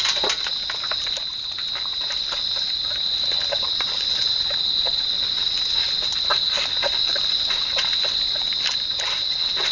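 Insects trilling in one steady high-pitched tone, with irregular chewing clicks and bowl knocks from three dogs eating from their food bowls.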